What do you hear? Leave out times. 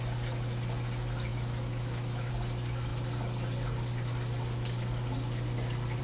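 Aquarium filter running: water splashing and trickling steadily back into the tank over a constant low hum.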